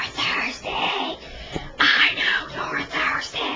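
A person whispering in short breathy phrases, with a pause a little over a second in.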